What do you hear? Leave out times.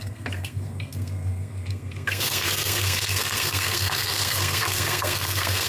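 Light clicks and handling noise from flour-dredged fish fillets being handled in a bowl.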